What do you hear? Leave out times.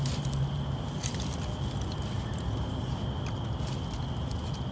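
Small fire of damp kindling sticks crackling in an earthen fireplace pit. Sticks are handled and snapped.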